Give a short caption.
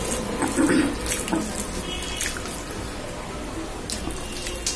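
Eating rice and dal by hand from a steel plate: scattered small wet clicks and squishes of fingers mixing rice, with chewing.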